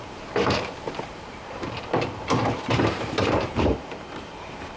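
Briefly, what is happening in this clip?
Top cowling of a Yamaha 300 hp outboard being lowered onto the engine and pressed down to seat: a string of knocks and clunks as the cover meets the engine.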